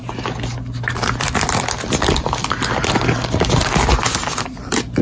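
Irregular crinkling and crackling of plastic as packaged nail polish strip sets are handled and slid into clear plastic binder sleeves.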